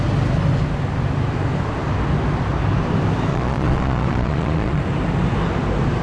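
Steady low outdoor rumble with a light hiss and no distinct events.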